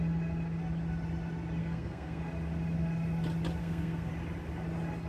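A steady low mechanical hum holding one pitch, with a weaker deeper drone under it.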